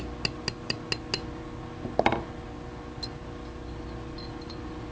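Small hammer tapping the metal stem of a brass ball valve, seven light clinking taps at about four a second, driving the stem out of the valve body. A single louder knock follows about one and a half seconds in, then a few faint clicks.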